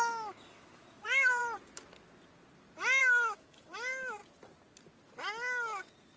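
Domestic cat meowing from inside a pet carrier: five loud meows a second or two apart, each rising and then falling in pitch.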